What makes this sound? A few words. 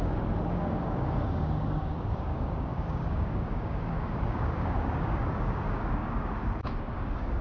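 traffic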